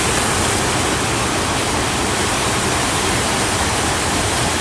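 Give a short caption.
Rough sea surf: waves breaking and washing on the shore in a continuous wash of noise that swells louder several times as bigger breakers come in.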